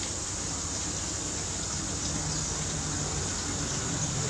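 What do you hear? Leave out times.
Birds calling.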